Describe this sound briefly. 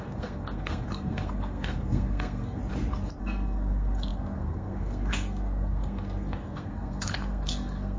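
Close-up chewing and biting of fried pork belly bistek, with irregular crunches and clicks.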